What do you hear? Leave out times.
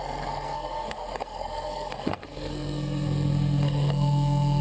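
Model helicopter motor and main rotor running steadily at close range.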